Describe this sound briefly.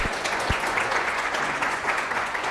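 Audience applauding.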